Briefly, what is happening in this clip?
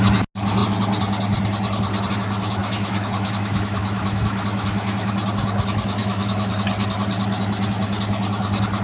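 Electric fans running: a steady mechanical hum with a low 'ghor ghor' drone.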